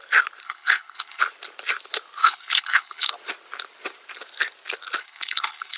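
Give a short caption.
Close-up crunchy chewing of a crisp food.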